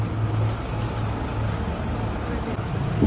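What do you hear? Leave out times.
Street traffic noise with a steady low engine hum from a nearby vehicle.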